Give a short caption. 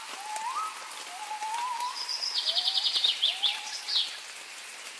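Nature ambience of many animal calls: short rising chirps repeating over a steady background hiss.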